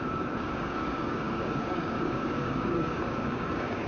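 Steady hum and rumble of a stopped R46 subway car held at a signal, with a thin steady whine that fades out near the end.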